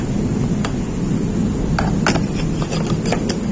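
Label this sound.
phone handling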